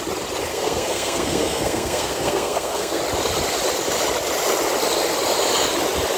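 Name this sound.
sea waves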